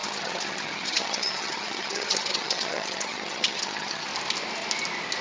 Kidričeva ulica, Bevkov trg - a jet of water
6 June 2017, 17:49